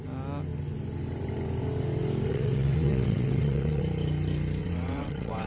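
A motor vehicle's engine hum swells to a peak about two and a half seconds in and then fades, as a vehicle passes by.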